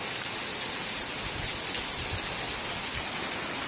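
Steady downpour of rain splashing on the ground and roofs.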